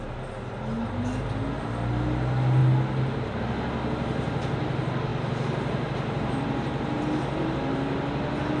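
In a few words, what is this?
diesel railcar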